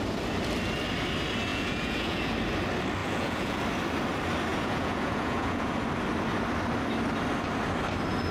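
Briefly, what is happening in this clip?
Alstom Citadis 402 low-floor tram approaching along street track.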